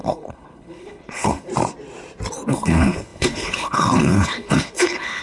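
A child making wordless vocal noises close to the microphone, loudest about three and a half to four and a half seconds in, with a few sharp clicks in between.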